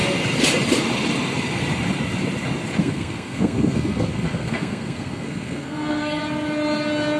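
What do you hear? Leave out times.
Passenger train coaches rolling past with sharp wheel clicks over the rail joints, the noise fading as the train draws away.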